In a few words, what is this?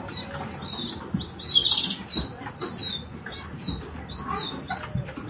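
canary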